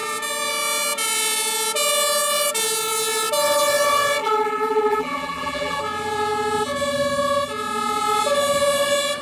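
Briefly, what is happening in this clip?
Several fire engines' German two-tone sirens (Martinshorn) sounding together, each stepping back and forth between its two notes, out of step with one another, as the vehicles drive off in a column.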